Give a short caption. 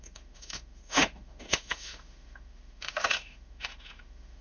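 Marker pen writing on a sticky note in a run of short strokes.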